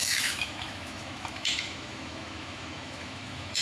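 Handheld garlic press crushing a garlic clove: a brief scrape, then a single sharp click about one and a half seconds in.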